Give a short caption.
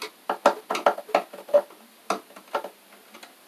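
Irregular clicking, tapping and scraping of electrical cable and wires being handled and fed in at the bottom of a metal breaker panel, coming in uneven clusters.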